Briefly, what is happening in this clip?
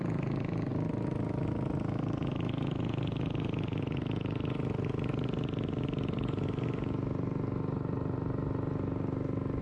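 Predator 212 single-cylinder four-stroke minibike engine running under way, with a steady note that rises and falls in pitch several times.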